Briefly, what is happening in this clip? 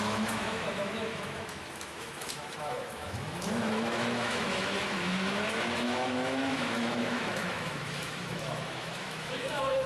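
Rally car engine accelerating hard along a closed street stage.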